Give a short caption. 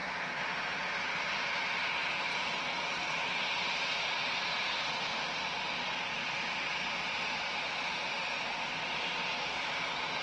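Airbus A319 airliner's twin jet engines running at taxi power: a steady rushing whine.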